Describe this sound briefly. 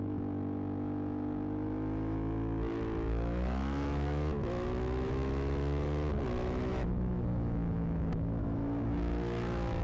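Yamaha MT-07's parallel-twin engine through a full Akrapovic exhaust, on the move and being ridden hard.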